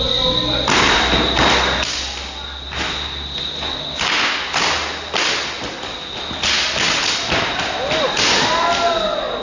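Costumed carnival masqueraders' performance: a series of about ten loud, sharp impacts, cracks and thuds at irregular intervals, each ringing briefly in a large hall.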